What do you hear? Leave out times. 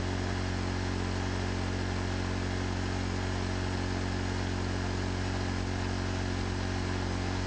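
Honda EU1000i inverter generator's engine running steadily under load.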